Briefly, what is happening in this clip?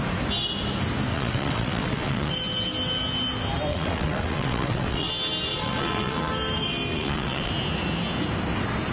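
Busy street ambience: traffic running steadily with vehicle horns honking now and then, and people talking.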